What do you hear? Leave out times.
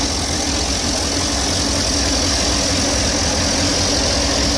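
Grey Ferguson tractor engine running steadily at idle, with its distributor cap off, which the owner says does not stop it running.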